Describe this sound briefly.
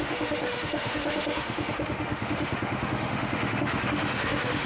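Engine-driven circular saw of a mobile sawmill running steadily while boards are fed through the blade and ripped into battens. The engine's fast pulse runs underneath, and the saw's note shifts as each cut starts and finishes.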